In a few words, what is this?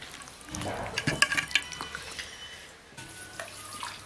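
water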